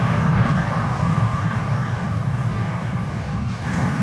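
Gerstlauer junior roller coaster train rolling along its steel track: a steady low rumble that dips briefly near the end, then rises again.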